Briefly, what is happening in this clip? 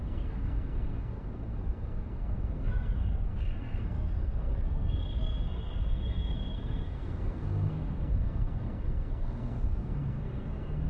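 City street traffic noise with a steady rumble of passing vehicles.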